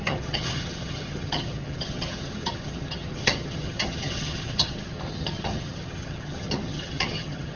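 A metal spoon clinking and scraping against a stainless steel pan as vegetables in vinegar are stirred, about a dozen irregular clicks over a faint steady hiss.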